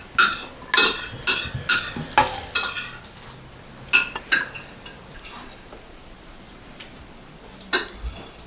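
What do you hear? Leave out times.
Metal kitchen utensils clinking and knocking against pots and dishes.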